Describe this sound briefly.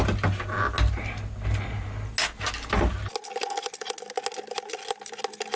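Plastic keycaps of an Amiga 500 Mitsumi keyboard being pried off their switch stems by hand, giving separate clicks and knocks.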